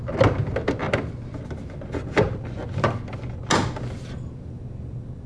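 Plastic ice maker side cover of a refrigerator clicking and tapping faintly as it is realigned and slid into place, with one sharper, louder click about three and a half seconds in.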